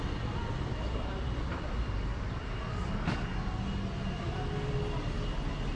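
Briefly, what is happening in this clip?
Busy street ambience.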